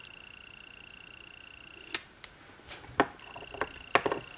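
Gel-polish curing lamp giving a steady high-pitched whine that drops out for about a second midway, with scattered light clicks and taps.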